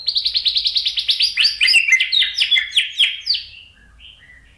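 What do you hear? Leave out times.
White-rumped shama singing in repeated bursts of rapid, high trills and varied whistled phrases, with short pauses between bursts.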